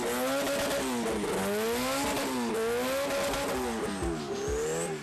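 Car engine revving hard, its pitch climbing and falling again about once a second, over the steady hiss of tires spinning in a burnout. Near the end the revs drop into a few short, quick blips.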